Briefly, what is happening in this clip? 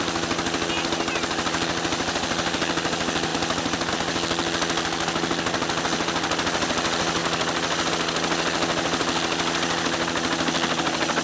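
Light two-bladed helicopter running on the ground as its rotor speeds up for takeoff: a fast, even chop of the rotor blades over a high steady whine.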